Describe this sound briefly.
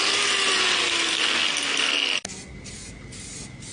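Angle grinder with a disc grinding the steel axe head.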